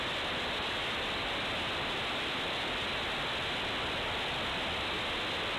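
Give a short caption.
Loud, even rush of wind over a wing-mounted camera on a radio-controlled Yak 54 model aircraft in flight, with the model's engine and propeller as a faint steady drone underneath.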